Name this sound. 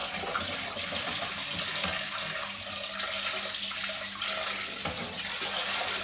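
kitchen tap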